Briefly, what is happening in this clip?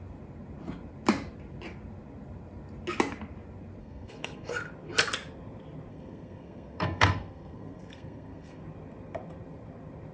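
Glass and lids being handled and set down on a kitchen counter while making French press coffee.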